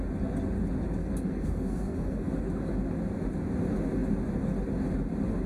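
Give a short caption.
Airliner cabin noise: the jet engines and airflow heard from inside the cabin as a steady, low noise while the plane moves on the ground before takeoff.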